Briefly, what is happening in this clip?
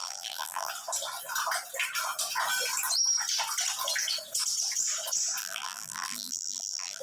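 Male Van Hasselt's sunbird (kolibri ninja) singing: a fast, high twitter of chirps and ticks.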